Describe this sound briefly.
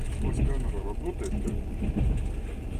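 Steady low rumble of a moving train heard from inside the carriage, with scattered light clicks and knocks.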